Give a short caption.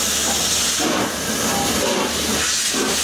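LNER Peppercorn A1 Pacific 60163 Tornado's three-cylinder steam locomotive starting away. A steady hiss of escaping steam gives way to slow exhaust chuffs that quicken as the train gathers speed.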